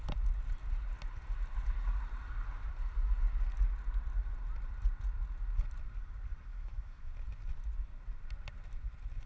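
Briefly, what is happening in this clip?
Wind buffeting the microphone of a camera on a moving road bike, a loud, steady low rumble with tyre noise from the path.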